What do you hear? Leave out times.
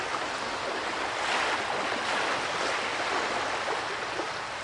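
Sea water rushing and wind aboard a sailing yacht under way, the rush swelling in surges.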